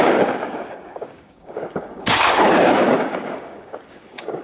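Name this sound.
gunshot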